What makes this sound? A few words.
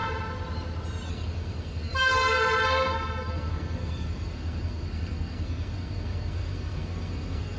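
train horn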